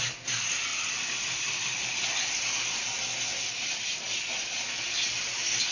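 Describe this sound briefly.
Cold water spraying from a pull-out kitchen faucet sprayer onto a circuit board in a stainless steel tray, a steady rinse of the dish-soap wash.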